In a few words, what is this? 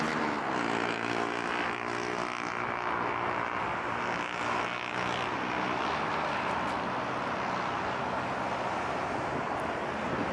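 motor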